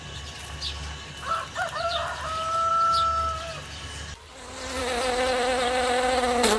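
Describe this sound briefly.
Rural outdoor ambience cut together from several shots, with bird and farm-animal calls.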